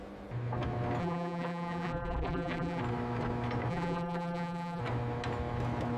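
A steady mechanical hum starts about half a second in and keeps going, with scattered sharp metallic clicks and ticks over it.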